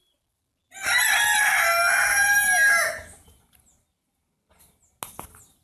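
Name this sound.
rooster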